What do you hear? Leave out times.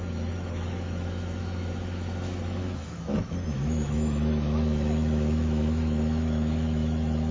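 Heavy diesel dump truck heard from inside the cab, pulling through the gears. A high turbo whistle climbs as the engine builds power.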